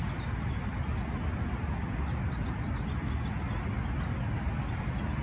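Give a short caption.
Steady low outdoor rumble with many faint, short, high bird chirps scattered through it.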